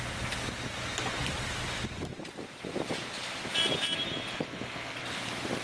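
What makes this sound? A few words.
construction machinery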